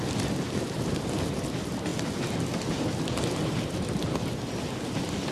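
Reading 4-8-4 steam locomotive No. 2102 and its passenger train under way: a steady, dense rumble with scattered crackling clicks and no distinct exhaust beats.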